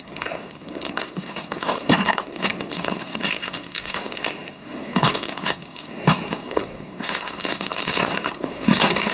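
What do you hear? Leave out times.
Clear plastic shrink-wrap being torn and peeled off a DVD case, crinkling and crackling in irregular bursts.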